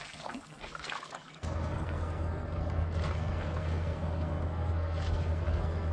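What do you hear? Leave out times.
Paddle strokes and small waves splashing against a folding touring kayak.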